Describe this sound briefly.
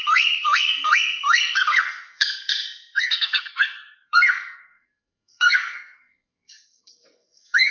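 Cockatiel singing in chattering phrases of rapid repeated notes and short whistles, with brief pauses between phrases.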